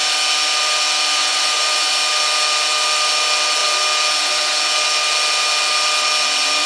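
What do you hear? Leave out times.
Milling machine spindle running while an end mill cuts a step along the side of a small soft casting: a steady whine made of several held tones over a hiss.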